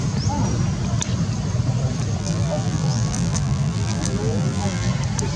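Steady low outdoor rumble with a few scattered sharp clicks and some short, high, rising chirps.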